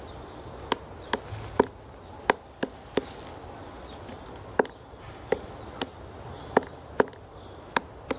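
Female black woodpecker chiselling into the roots of a pine stump: about sixteen single sharp pecks at irregular intervals, starting about half a second in. This is foraging excavation for bark beetles, not territorial drumming.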